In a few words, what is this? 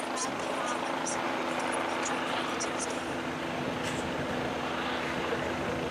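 machinery hum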